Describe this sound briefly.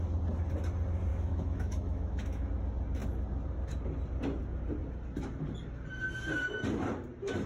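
Low, steady rumble of a VIA Rail passenger train standing at the platform, heard from its steps and vestibule, with scattered knocks of footsteps on the metal steps and floor.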